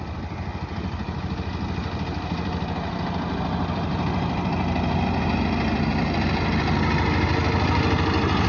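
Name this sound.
boat engine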